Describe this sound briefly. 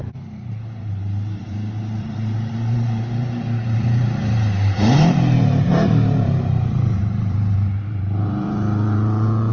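Honda Civic EF hatchback with 1320 Performance unequal-length headers driving past several times.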